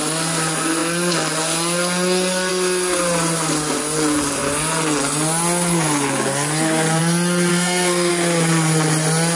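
Corded electric string trimmer running steadily, its motor whine wavering slightly in pitch and sagging briefly about halfway through as it cuts into the grass.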